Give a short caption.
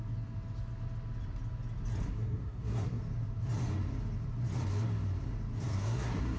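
Turbocharged Ford 302 V8 idling just after being started, with a steady whine over the idle.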